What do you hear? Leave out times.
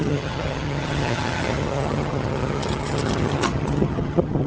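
Steady outdoor rumble of a vehicle.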